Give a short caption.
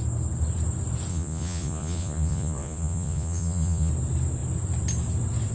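Steady high-pitched insect chorus with an unbroken drone, over a low outdoor hum.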